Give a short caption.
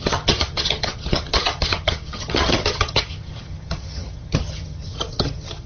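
Tarot cards being shuffled and drawn by hand: a dense, continuous run of quick card clicks and rustles.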